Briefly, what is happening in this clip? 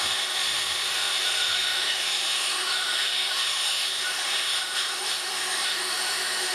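Proxxon mains-powered rotary drill running steadily in a pantograph engraver, its D-cutter milling thin nickel silver sheet. The sound is a constant motor whine with the hiss of the cut, which is going cleanly.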